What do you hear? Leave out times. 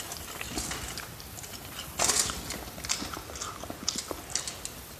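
Close-up eating sounds: a person chewing food, with many short clicks and smacks of the mouth.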